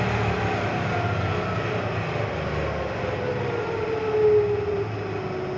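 Bridgeport Series 1 2 HP vari-speed J-head milling machine running while its speed-change dial is turned: the drive whine slides steadily down in pitch as the spindle slows, swelling briefly past the middle. The spindle slowing as the dial is turned fits the speed changer being assembled backwards.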